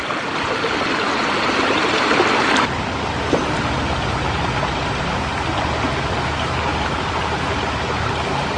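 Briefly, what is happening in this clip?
Creek water running over rocks, a steady rushing hiss.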